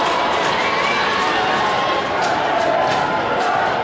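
Football stadium crowd: a steady din of many voices with scattered shouts and calls, at a moderate level.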